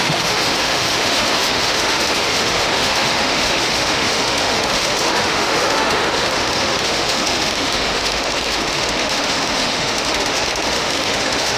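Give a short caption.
Heavy rain falling in a steady hiss, with a freight train of autorack cars rolling slowly past underneath it.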